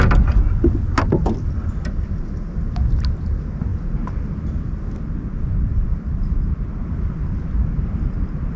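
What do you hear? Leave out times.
Water lapping and gurgling against the hull of a small flat-bottomed boat under a low wind rumble, with scattered light knocks and clicks.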